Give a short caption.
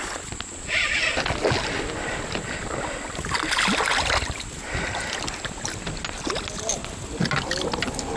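Water splashing in short spells against a steady rush of wind on the microphone, as a hooked smallmouth bass is reeled to the boat and lifted out.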